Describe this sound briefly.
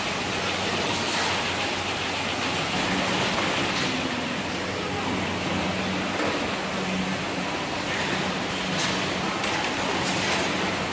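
GREEFA GeoSort tomato grading line running: a steady mechanical rumble and hum from its roller conveyors and belts, with a short click now and then.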